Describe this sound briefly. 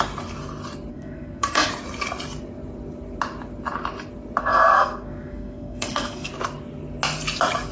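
A plastic measuring cup and spoon knocking and clinking against a glass mixing bowl as mayonnaise is scraped out of the cup. The knocks are irregular and sharp.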